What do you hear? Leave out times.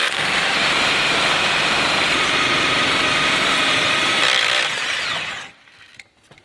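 DeWalt SDS hammer drill turning a diamond core bit that grinds steadily through steel rebar buried in the concrete wall.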